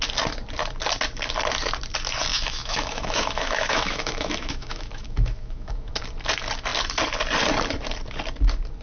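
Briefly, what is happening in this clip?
Foil trading-card packs being crinkled and torn open.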